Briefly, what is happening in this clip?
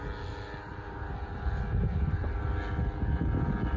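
A 25%-scale Beechcraft Starship model airplane's engines drone steadily in flight overhead, a held tone with a high edge.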